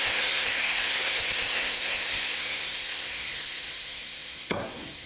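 Milk poured into a hot pan of bread pieces browned in ghee, hissing and sizzling loudly as it hits the hot metal, the hiss slowly dying away. A single knock near the end.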